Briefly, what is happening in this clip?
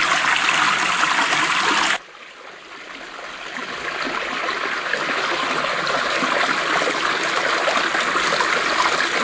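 Small rocky stream flowing and trickling steadily over stones.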